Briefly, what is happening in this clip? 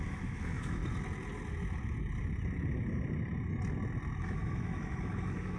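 JCB 3DX backhoe loader's diesel engine running continuously as the machine digs into a soil pile and lifts its front loader bucket.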